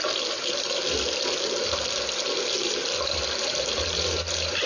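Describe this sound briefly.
Tap running a thin stream of water into a ceramic bathroom washbasin: a steady splashing hiss, broken by a few short sharp sounds.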